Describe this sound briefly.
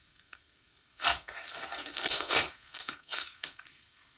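Slime being stretched, folded and squished by hand, giving irregular sharp pops and clicks with softer crackling between them.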